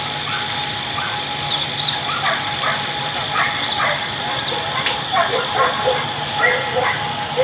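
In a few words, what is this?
dog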